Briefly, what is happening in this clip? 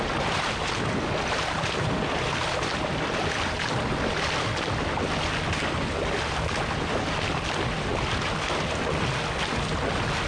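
Dragon boat paddles splashing and water rushing past a boat underway, with wind buffeting the microphone. It is a steady wash of water noise broken by frequent irregular splashes.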